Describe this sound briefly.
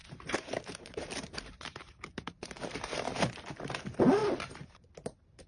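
Things being packed into a suitcase by hand: plastic-wrapped packets crinkling, pouches and fabric rustling, and soft knocks as items are set down.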